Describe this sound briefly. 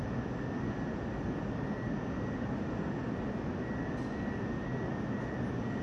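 Steady hum and rush of a Moscow metro train standing at an underground platform with its doors open, its onboard equipment running, and a faint pulsing high tone.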